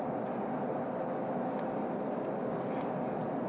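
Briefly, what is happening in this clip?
Steady hum and rush of a stopped electric commuter train's onboard equipment running while it stands at a station.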